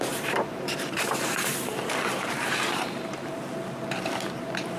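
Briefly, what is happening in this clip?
Pages of a hardcover picture book being handled and turned.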